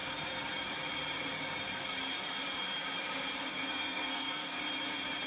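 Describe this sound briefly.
Steady high-pitched machine whine made of many held tones, unchanging throughout.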